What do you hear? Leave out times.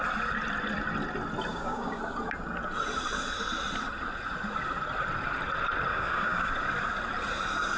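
Underwater sound heard through a waterproof camera housing: a steady muffled hiss.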